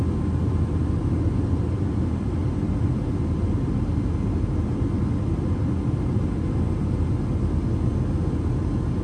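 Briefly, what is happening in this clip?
Steady cabin noise inside a Boeing 757-200 in flight on descent: a low rumble of airflow and Rolls-Royce RB211 turbofans.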